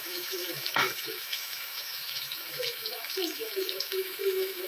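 Diced onion sizzling faintly in hot oil in a wok, with one sharp knock of the spatula against the pan about a second in. Low wavering pitched sounds join in the background from about three seconds in.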